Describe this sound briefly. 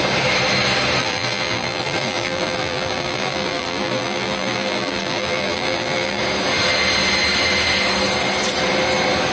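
Milling machine spindle drilling steel with an 8.5 mm Guhring solid-carbide drill at 4000 rpm and 0.2 mm per rev feed, under flood coolant.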